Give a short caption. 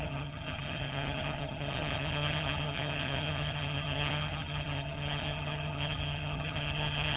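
A small motorboat's engine running steadily at cruising speed as the boat travels under way.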